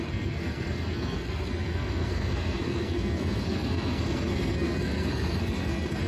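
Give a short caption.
Freight cars of a Florida East Coast Railway train rolling past close by: a steady, loud rumble of steel wheels on the rails.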